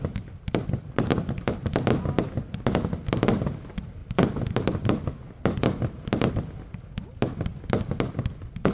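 Consumer fireworks, cakes and aerial shells firing and bursting: a rapid, irregular run of sharp bangs, some coming in quick clusters.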